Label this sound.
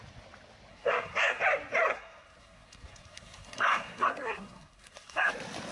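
dog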